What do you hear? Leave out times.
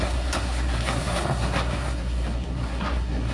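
John Deere excavator's diesel engine running steadily while the machine tears and crushes a motorhome's body. Repeated sharp crunches and clatters of breaking wood panelling and sheet metal come throughout.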